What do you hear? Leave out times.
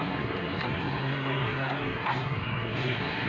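Scattered light metallic clicks and taps from small parts and a tool being handled while the diaphragm housing is fitted to a VE distributor diesel injection pump.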